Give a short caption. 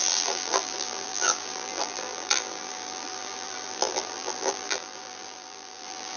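Steel spoon scraping and stirring masala paste around a metal kadai.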